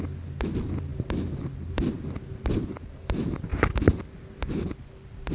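Soft taps and clicks, about one or two a second, from a finger handling and scrolling a phone's touchscreen. One sharp, much louder click comes a little past three and a half seconds in.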